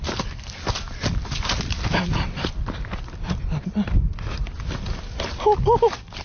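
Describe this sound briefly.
Quick, irregular footfalls of someone running down a dirt trail, with handling thumps on the handheld camera.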